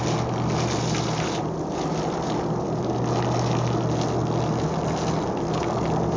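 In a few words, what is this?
boat engine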